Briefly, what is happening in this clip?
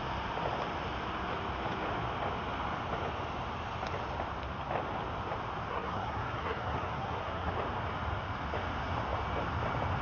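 Boeing 737-800's two CFM56-7B turbofan engines at takeoff thrust: a loud, continuous jet roar that grows louder as the airliner climbs out overhead.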